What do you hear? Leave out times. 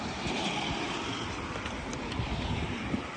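Road traffic on a nearby highway.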